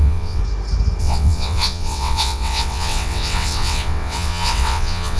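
Distilled water poured from a large plastic jug into a plastic measuring jug, trickling and splashing as it fills; the splashing starts about a second in. A steady low rumble runs underneath.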